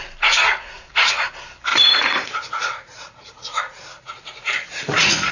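Heavy, ragged panting and gasping breaths from a man being strangled and his attacker. About one and a half seconds in, the metal chain around the neck gives a brief clink.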